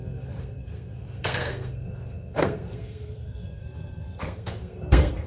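Mini fridge door opened and shut, with a few separate clunks of handling and a heavy thump about five seconds in as it closes, over a low steady hum.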